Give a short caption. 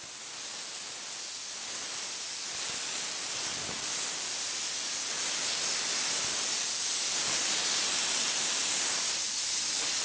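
Steady hiss of high-pressure steam jetting from a steam cleaner's wand onto a car's engine bay and body panels.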